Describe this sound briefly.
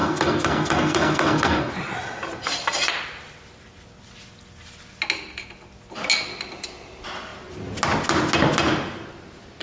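A mallet tapping a flat screwdriver wedged under the rim of a Polaris Sportsman 500's front hub cover, prying the cover off.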